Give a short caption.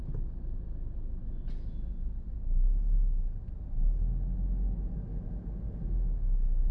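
Vehicle horns honking in slow traffic, heard from inside a car over a steady low rumble.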